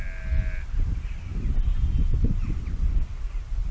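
Wind buffeting the microphone in irregular gusts, a heavy low rumble throughout. A brief high-pitched tone sounds at the very start and lasts under a second.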